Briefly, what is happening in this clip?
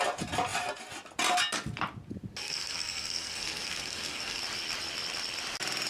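A sharpshooter spade striking and scraping into rocky dirt several times.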